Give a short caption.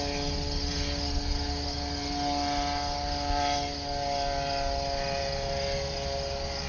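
Powered hang glider's motor droning overhead, its pitch shifting slightly as it circles, with crickets chirping steadily.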